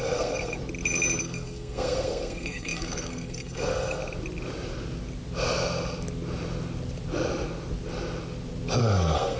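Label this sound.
breathing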